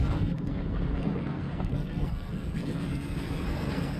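Wind buffeting the microphone and water around a fishing kayak at sea, a steady noise with a faint low hum underneath.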